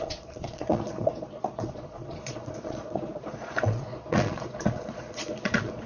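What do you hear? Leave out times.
Pot of leafy black soup bubbling on the boil, with scattered clicks and knocks from a wooden spoon stirring it against the pot.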